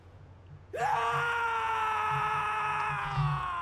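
A long anguished scream starts suddenly about a second in, rising briefly, then held for about three seconds while slowly sinking in pitch.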